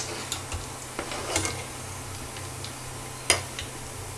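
Metal utensils clinking against a wire mesh skimmer and a wok as fried pastries are lifted out of oil: a few sharp clicks, the loudest right at the start, over a steady low hum.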